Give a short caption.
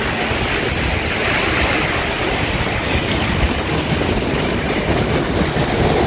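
Muddy river in flood rushing past in a steady wash of turbulent water, with gusts of wind rumbling on the microphone.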